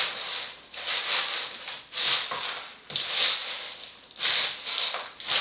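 Popcorn coated in melted marshmallow being stirred with a wooden spoon in a large metal bowl: a rustling, crunching swish with each stroke, about one or two strokes a second.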